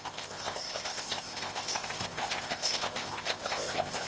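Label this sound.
horse hooves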